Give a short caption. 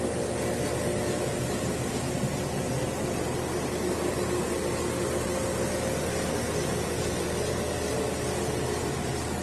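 Roto 360 XL rotary carpet extractor running steadily as it cleans wet carpet: a constant motor hum mixed with the hiss of vacuum suction through its hose.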